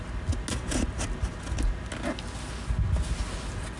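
Handling noise: a scattered run of light clicks and taps, with a couple of soft low thumps about three seconds in.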